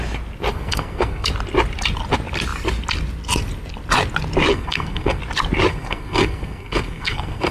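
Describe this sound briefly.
A person chewing close to the microphone.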